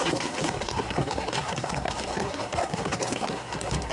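Horses' hooves clopping and scraping on rocky gravel trail in an uneven string of sharp steps.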